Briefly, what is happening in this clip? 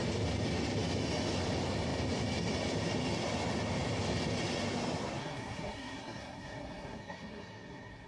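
Locomotive-hauled SBB passenger train rolling past close by: a steady rumble of steel wheels on rail with clatter from the coaches.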